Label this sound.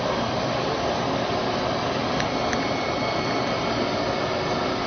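skate sharpener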